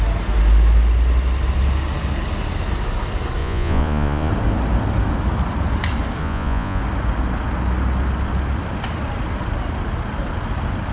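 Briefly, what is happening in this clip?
Town street traffic: cars driving past, a steady noise with a deep rumble underneath.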